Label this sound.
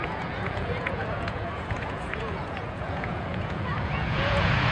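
jet engine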